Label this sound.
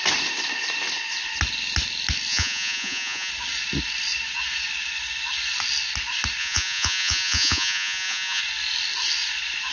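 sticks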